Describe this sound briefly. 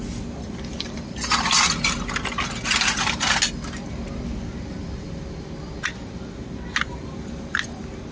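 Miniature stainless steel toy utensils and containers clinking and scraping as they are handled and set down on a concrete floor. The sound comes in three short flurries of rapid clinks, with single light taps between them.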